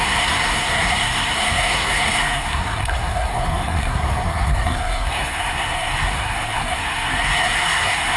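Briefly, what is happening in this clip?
Steady noise of powered-paraglider flight: a constant engine-like drone with wind on the microphone, holding even.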